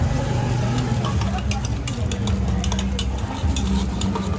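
Liquid poured from a small measuring cup into a glass blender jar, with many light clinks and ticks, over a steady low hum.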